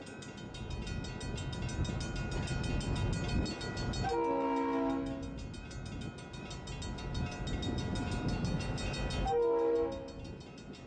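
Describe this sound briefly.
A Federal Signal mechanical railroad crossing bell ringing rapidly and steadily.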